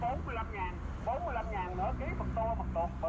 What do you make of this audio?
Speech > Solo speech
Bắt Tai Cô Bác Ơi, Mực Tua Bạch Tuột, Bự Tươi Bao Ngon
Man sell squid say 'Bắt tai cô bác Ơi! Mực tua bạch tuột, bự tươi bao ngon, nửa ký 45 ngàn, 45 ngàn nửa ký, mựa tua bạch tuộc, bự tươi bao ngon đây cô bác ơi! Có bằng chứng tươi bao ngon đây cô bác ơi!'. Record use iPhone 7 Plus 2025.08.26 16:24